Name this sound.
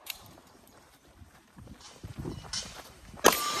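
gunshot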